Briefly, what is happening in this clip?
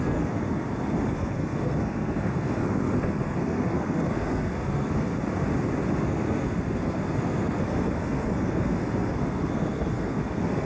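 Steady wind and road noise from a car driving along, with wind rushing over the microphone.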